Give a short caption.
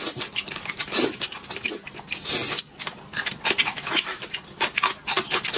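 Noodles being slurped and chewed close to the microphone: a dense, irregular run of short slurps and smacks.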